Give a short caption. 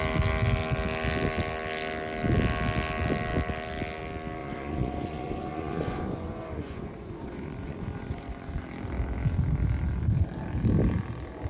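An OS FS-120 four-stroke glow engine on a quarter-scale RC Clipped Wing Cub, swinging a 14x8 propeller, drones steadily and smoothly in flight.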